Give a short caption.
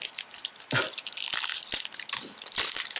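Foil trading-card pack wrapper being crinkled and torn open.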